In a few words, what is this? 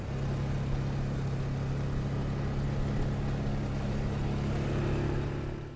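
vehicle engine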